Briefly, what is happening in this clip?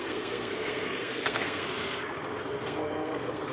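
Honda Grazia scooter's single-cylinder four-stroke engine running steadily at idle after a kick start. The scooter starts on the kick but not on its electric self-starter.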